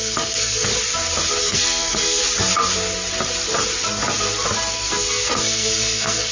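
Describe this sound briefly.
Chopped red onion with ginger and garlic frying in oil in a steel pan, sizzling steadily while a wooden spatula stirs it. The spatula scrapes and knocks against the pan at irregular moments.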